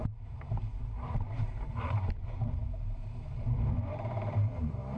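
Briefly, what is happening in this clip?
Tohatsu M50D2S two-stroke outboard with a water-jet drive running under load, its revs dipping and rising again several times, over the rush of water along the hull.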